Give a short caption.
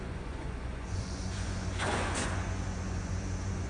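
A steady low motor hum, with several sharp clanks and knocks.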